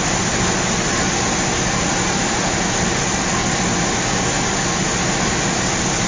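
Diesel-electric locomotive engine idling with a steady hum, unchanging throughout.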